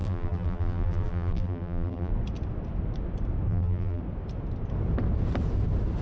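Steady rumble of ocean surf and wind on the microphone, with scattered light clicks and rustles from tent gear being handled and packed. Two brief sharp sounds come about five seconds in.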